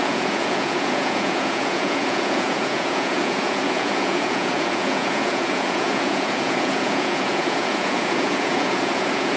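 Steady, even background hiss with no distinct sounds.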